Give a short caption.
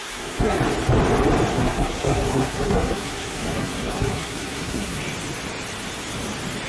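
Thunderstorm: steady rain falling, with two rolls of thunder.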